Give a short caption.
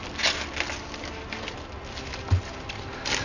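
Packaging bag rustling and crinkling as it is handled, in scattered short crackles.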